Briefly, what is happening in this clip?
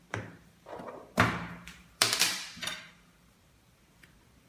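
Several sharp knocks and clinks of kitchenware handled on a hard tabletop: a drinking glass, a metal spoon and a wooden cutting board.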